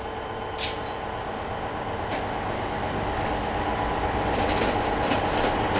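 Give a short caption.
Heavy diesel equipment running with a low rumble.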